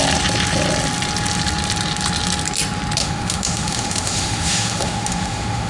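Eggs frying on a hot electric griddle: a steady, fairly quiet sizzle, with a few sharp clicks about two and a half to three and a half seconds in.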